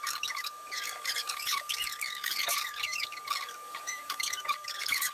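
Fast-forwarded talk: voices sped up into rapid, high-pitched squeaky chatter, with a steady high tone running underneath.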